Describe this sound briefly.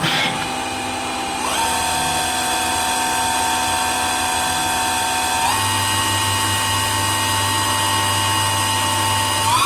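Citizen B12 CNC Swiss lathe's main spindle running with a steady whine, its pitch stepping up several times as the spindle speed is raised.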